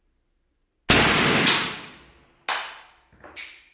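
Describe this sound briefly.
A single suppressed AR-15 shot slowed to half speed.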